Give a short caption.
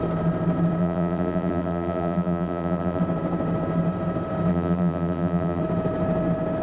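Bell 206B III JetRanger helicopter heard from inside the cabin, its turbine whine and rotor noise running steadily while it comes down to land on the helipad.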